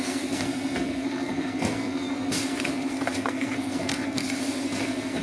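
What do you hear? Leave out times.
A 4-head pneumatic cup filling machine running: a steady hum with frequent short clicks and hisses through it.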